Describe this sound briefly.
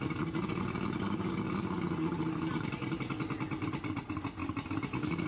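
Yamaha two-stroke outboard motor running steadily on flush muffs out of the water. It has just started after sitting for 18 years.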